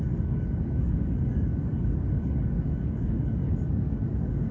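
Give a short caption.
Cabin noise of a Boeing 737-600 on approach with flaps set to 15, heard from a seat over the wing: a steady low rumble of its CFM56 engines and the airflow.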